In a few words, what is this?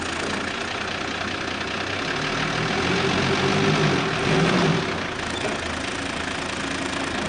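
diesel engine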